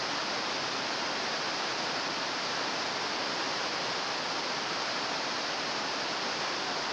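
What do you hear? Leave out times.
Heavy rain falling on the roofs and splashing onto the flooded pavement: a loud, steady hiss that doesn't change.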